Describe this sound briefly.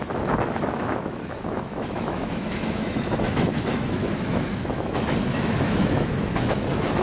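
Double-stack intermodal container train's well cars rolling past: a steady rumble of steel wheels on rail with repeated clicks over the rail joints.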